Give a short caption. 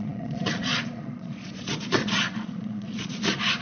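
Kitchen knife cutting boiled spinach on a cutting board.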